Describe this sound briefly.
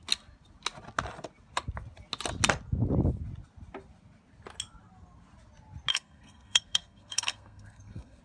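Metal starter-motor parts clicking, knocking and clattering as they are handled and fitted together by hand on a wooden bench.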